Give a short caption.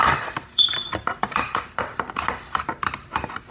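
Hard plastic toy capsule being handled as a doll is put back inside: irregular clicks, taps and knocks of plastic parts and hinged clear panels.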